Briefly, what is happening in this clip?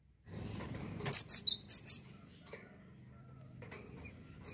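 Cinereous tit (gelatik batu) singing.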